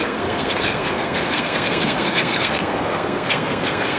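Concealer applicator rubbing against the skin of the face in bursts of quick short strokes, with a hissy sound.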